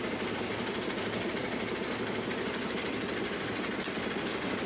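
Pneumatic bead-breaker hammer running steadily, a continuous rapid hammering as it is driven against the bead of a large loader tire to unseat it from the rim.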